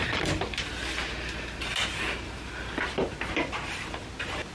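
Scattered light clicks and knocks of objects being handled while tidying up, the sharpest about two seconds in, with a few more a second later.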